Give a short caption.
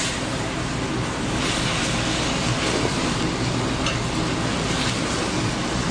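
Marinated pork and cabbage sizzling and hissing in a wok as a wooden spatula stirs them. The pork is stir-fried with a little water and syrup instead of oil.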